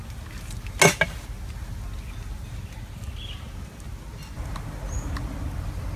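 A meat cleaver chopping down onto a wooden cutting board: one sharp chop about a second in, followed at once by a lighter knock, then only a few faint taps.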